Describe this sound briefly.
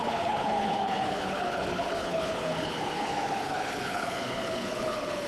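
Subway train's electric traction motors whining, several tones gliding steadily down in pitch together.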